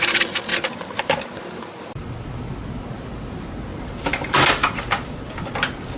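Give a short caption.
Plastic parts of a Brother MFC-J425W inkjet printer being handled and fitted back together by hand.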